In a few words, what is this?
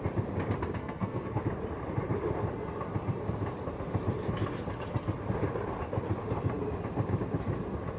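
train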